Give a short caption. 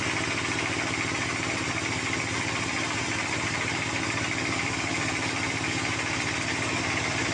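Sawmill band saw running steadily and cutting through a squared sonokeling (Indian rosewood) beam: a constant machine drone with the hiss of the blade in the wood.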